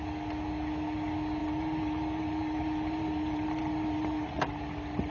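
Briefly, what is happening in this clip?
A small electric motor on a high-voltage, water-based smoke absorber running with a steady hum.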